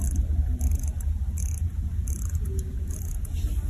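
Crown of a Winner Factor self-winding mechanical watch being hand-wound clockwise: faint, irregular ticking of the winding mechanism over a low steady hum.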